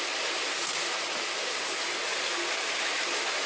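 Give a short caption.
Water falling and running inside an abandoned iron-mine gallery behind a grating.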